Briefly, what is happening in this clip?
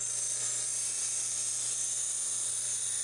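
Stainless steel knife blade pressed against a spinning stack of Scotch-Brite abrasive wheels on an electric motor: a steady high hiss of abrasive rubbing over the motor's hum.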